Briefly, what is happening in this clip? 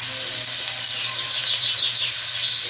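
Diced onion and carrot sizzling in butter and olive oil in a nonstick pot, sweating until translucent.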